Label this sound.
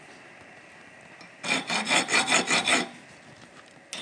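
file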